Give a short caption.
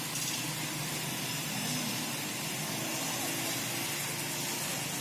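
Traffic on a flooded road: motorcycle and car engines running as the vehicles drive slowly through standing water, over a steady wash of noise.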